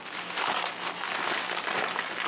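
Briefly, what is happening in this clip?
Crinkling and rustling of a torn mailing bag and its wrapped contents as they are opened and dug through by hand, in irregular rustles.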